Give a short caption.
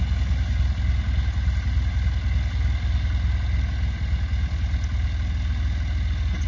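Tractor engine running steadily as it pulls a plastic mulch layer across the field, a low drone that slowly fades as the tractor draws away.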